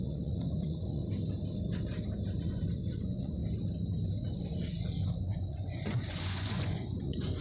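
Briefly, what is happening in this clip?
Steady low background hum with a constant thin high-pitched whine over it.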